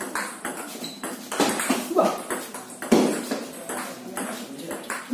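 Table tennis rally: a celluloid ball ticking off paddles and bouncing on the table in a quick run of sharp clicks.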